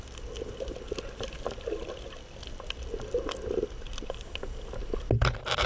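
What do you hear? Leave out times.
Underwater sound picked up through a GoPro's waterproof housing: a muffled wash of water.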